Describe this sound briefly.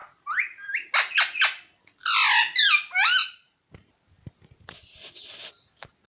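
Indian ringneck parakeet talking: a run of high, squeaky mimicked words in quick phrases.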